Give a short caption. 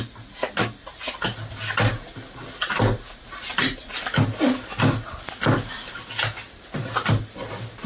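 Uno cards being dealt one at a time onto a tabletop.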